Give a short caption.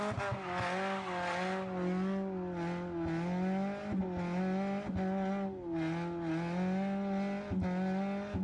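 Toyota Tercel's four-cylinder engine idling.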